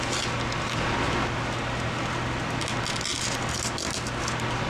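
Crisp rustling and light clicks of ribbon and deco-mesh bows and artificial flowers being handled as the bows are pushed into a foam centerpiece base, a few near the start and a busier cluster about three to four seconds in.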